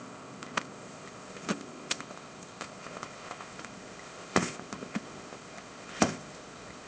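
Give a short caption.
Plastic deli cup and its snap-on lid being handled and opened: about ten scattered light clicks and taps.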